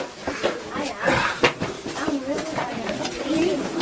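Indistinct voices of several people talking, with many short clicks and knocks.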